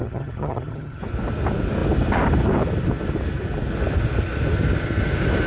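Wind buffeting the microphone over a steady low rumble while moving along a street, with a brief louder gust about two seconds in and a faint high whine coming in near the end.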